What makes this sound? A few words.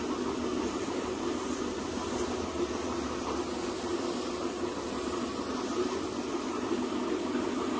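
machine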